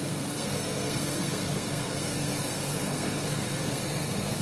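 Isuzu HTR box truck's diesel engine idling steadily, a constant low running hum with no knocks or clanks.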